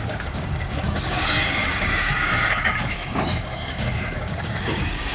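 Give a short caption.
Caterpillar crawler dozer's diesel engine running under load, with steel tracks clanking and scraping, as it pushes a Cat D8T that has its drive shafts removed up the steel ramp of a lowboy trailer.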